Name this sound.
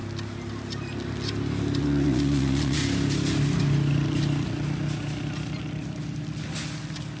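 vehicle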